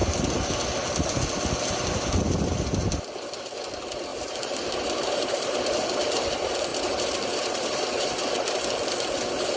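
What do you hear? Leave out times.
Lincoln Idealarc 250 transformer arc welder humming steadily under heavy load, drawing about 40 amps from the mains.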